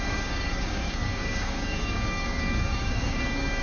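Haas VF-4SS vertical machining center running, with flood coolant spraying around its spindle: a steady whine of several high tones over a constant low hum and hiss.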